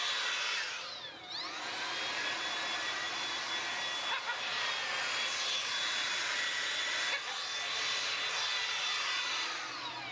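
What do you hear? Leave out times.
DeWalt handheld leaf blower running at full speed with a steady whine over the rush of air.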